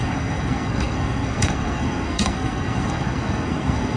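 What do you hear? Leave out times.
A handful of sharp clinks and taps of kitchen utensils against dishes or cookware.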